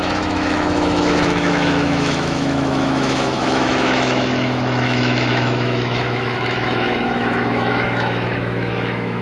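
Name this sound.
engine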